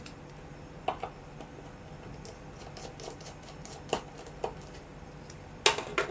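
Light metal clicks and ticks from the internal parts of a disassembled Wingun 708 CO2 revolver being handled. A louder burst of clicking and scraping comes near the end.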